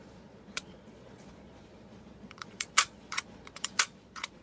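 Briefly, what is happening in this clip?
Tokyo Marui USP Compact airsoft pistol's mechanism clicking as its safety/decocking lever and hammer are worked by hand: sharp small clicks, some in quick runs and some single.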